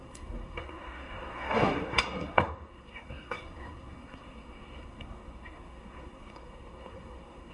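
A metal spoon scraping and clinking against a ceramic plate: a scraping stretch about one and a half seconds in with two sharp clinks, then a few single light clinks.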